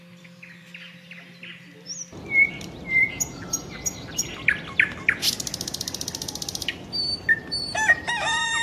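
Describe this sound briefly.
Chickens calling and small birds chirping around an outdoor cooking spot, with the sound breaking off abruptly at several edits.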